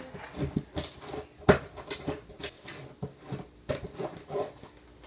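Sticky homemade glue slime being scraped out of a clear plastic container: irregular soft scrapes and plastic clicks, with one sharper click a little under two seconds in.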